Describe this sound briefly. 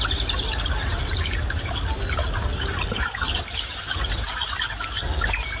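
Forest birds calling and chirping, with short whistled glides and a rapid high trill early on, over the crackle of dry leaves underfoot and a low rumble.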